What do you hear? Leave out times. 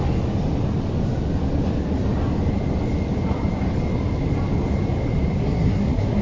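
MTR Tuen Ma Line electric train pulling out of an underground station behind platform screen doors. Its traction motors give a whine that climbs in pitch as it accelerates, over a steady rumble.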